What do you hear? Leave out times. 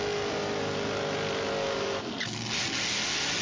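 A Ferrari Testarossa's flat-twelve accelerating hard toward and past.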